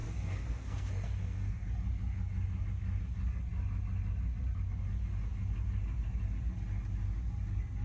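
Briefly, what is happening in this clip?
1982 Pontiac Trans Am's V8 idling steadily on a cold start.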